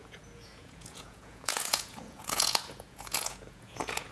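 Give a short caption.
Soft chewing of a mouthful.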